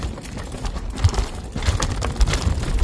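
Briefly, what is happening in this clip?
Mountain bike rolling fast down a dirt trail: the tyres crunch over dry leaves and loose soil.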